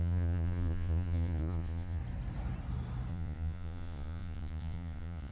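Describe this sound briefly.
A motor vehicle engine running with a low steady hum.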